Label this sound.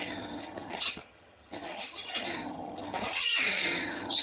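cat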